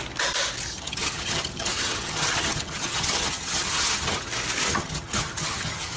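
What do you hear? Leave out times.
Sheet of floral wrapping paper and a plastic zip-top bag crinkling and rustling as they are handled.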